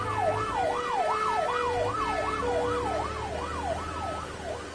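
Emergency vehicle siren sounding a fast rising-and-falling yelp, about two and a half sweeps a second, growing fainter toward the end, with a low steady rumble underneath.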